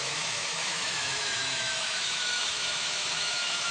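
Handheld electric drill running continuously while boring into the wooden frame: a steady whirring with a faint whine that sinks slightly in pitch.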